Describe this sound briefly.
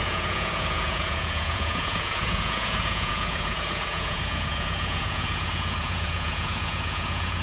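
Dodge Ram 3500 pickup's engine started cold.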